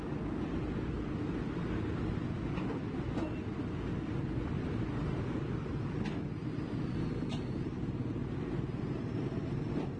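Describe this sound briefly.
Heavy diesel engine running at a steady idle.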